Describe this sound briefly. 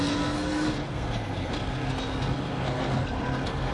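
Several car engines running together at a street car meet, some holding steady while others rev, their pitch repeatedly climbing and falling.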